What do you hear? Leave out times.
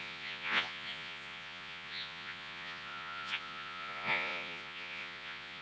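Steady rain falling on the pond and bankside vegetation.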